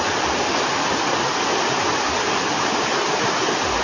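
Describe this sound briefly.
Shallow, rocky mountain stream rushing steadily over stones and small riffles.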